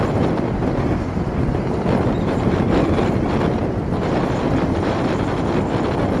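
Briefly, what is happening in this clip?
Steady rush of wind and road noise from a small motorcycle riding at speed, with the bike's engine running underneath.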